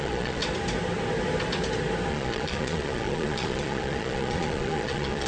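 Steady low background hum with faint clicks at irregular intervals.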